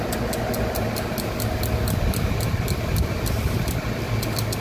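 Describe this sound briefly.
A steady low mechanical hum with a fast, even ticking over it, like a small machine running.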